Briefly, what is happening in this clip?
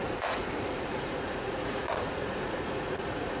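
A cat batting and pouncing on a feather-and-string toy on a wooden floor: a handful of sharp knocks and clicks.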